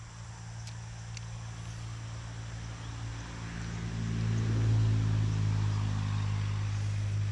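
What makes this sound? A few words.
engine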